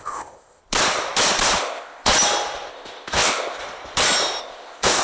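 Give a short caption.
Rapid handgun fire heard from the shooter's own position.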